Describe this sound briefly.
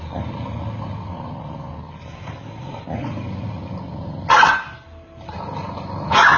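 Corgis barking at each other.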